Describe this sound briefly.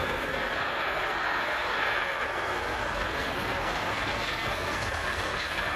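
An intermodal freight train hauled by an electric locomotive passing on the near track: a steady rush of steel wheels on rail, with the clickety-clack of the wagons rolling over rail joints.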